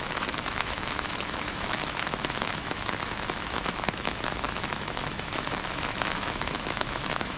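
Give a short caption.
Heavy rain falling steadily: a dense patter of many small drop strikes over an even wash of noise.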